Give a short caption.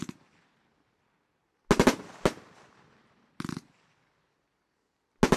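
Consumer fireworks battery (El Gato Fiesta Grande) firing.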